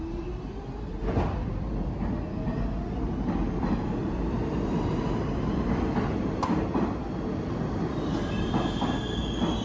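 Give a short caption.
R46 subway train pulling out of the station: a motor whine rises in pitch as it accelerates, over a steady rumble with clacking wheels on the rail joints.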